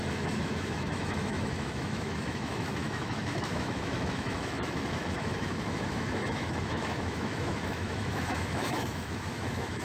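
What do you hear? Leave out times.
Steady rumble and clatter of steel wheels on rails from two passenger trains running side by side, heard loud through the open doorway of a moving coach.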